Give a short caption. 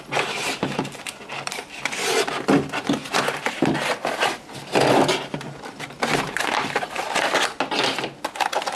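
Retail packaging of a graphing calculator being unpacked by hand: cardboard, paper and plastic rustling and crinkling, with many irregular clicks and taps as the contents are pulled out and set down.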